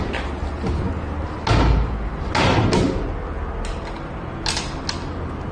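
A few sharp wooden knocks and clacks, the two loudest about two and two and a half seconds in, with lighter taps later: wooden glazing beads and sash parts being handled and set in place around a double-glazed unit.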